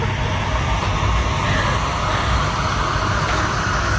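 Steady background noise of an indoor public space, a low rumble with an even hiss and no distinct single event.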